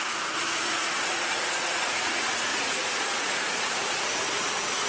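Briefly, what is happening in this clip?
Heavy road traffic on a wet road: truck and motorcycle engines running and tyres hissing, with a horn tooting now and then.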